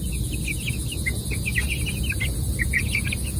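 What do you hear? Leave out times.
A pen of young meat chickens with a few ducklings peeping in many short, high chirps, scattered throughout, over a steady high trill of insects.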